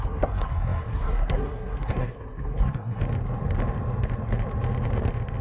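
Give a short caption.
Wind buffeting the microphone of a bike-mounted camera as a road bicycle rolls fast over pavement, a steady heavy rumble with road rattle and a few sharp knocks from bumps.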